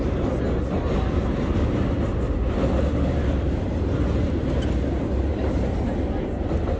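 Vintage R33/R36 subway train running, heard from inside the car: a loud, steady rumble of wheels on rail and running gear.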